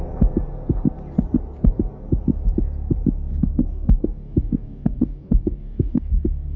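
A deep, heartbeat-like thumping beat, about three to four thumps a second, over a steady low hum: a pulsing background soundtrack.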